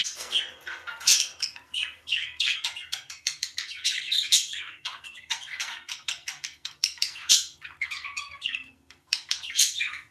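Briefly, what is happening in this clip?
Budgerigars chattering in breeding-season calls: a fast, overlapping run of chirps, warbles and squawks.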